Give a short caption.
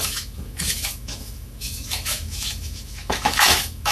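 Sublimation print paper being handled and wrapped around a dog bowl.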